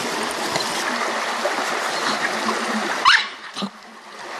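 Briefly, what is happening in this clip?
Shallow stream rushing over stones.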